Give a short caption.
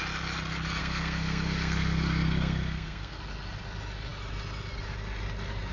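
Remote-control toy tank driving over dirt and leaf litter: its drive and tracks running with a steady engine-like drone.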